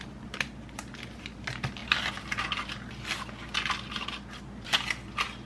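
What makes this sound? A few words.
plastic bag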